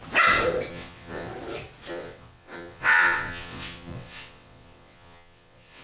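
Dogs at play: two sharp barks about three seconds apart, each trailing off, the second slightly louder.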